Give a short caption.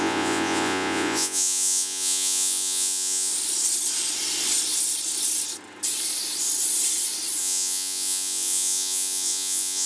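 Strip of sandpaper held against a wooden spindle spinning on a GMC ML100 wood lathe.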